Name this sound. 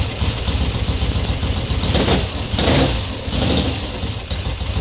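motorcycle engine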